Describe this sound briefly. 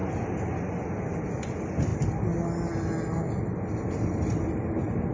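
Steady road noise heard inside a moving car's cabin: a continuous low rumble of tyres and engine at highway speed.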